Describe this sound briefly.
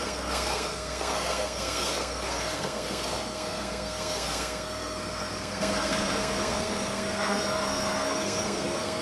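Canister vacuum cleaner running steadily with a constant whine, its nozzle pushed across a hard floor, with a few light knocks.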